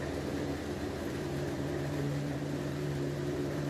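Small clay mixing machine running with a steady hum and low drone while clay is fed into its hopper and pushed out through the steel nozzle.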